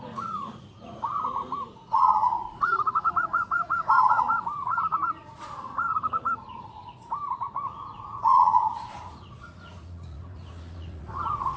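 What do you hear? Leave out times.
Local zebra dove (perkutut) cooing in repeated phrases, some with fast stuttering trilled notes.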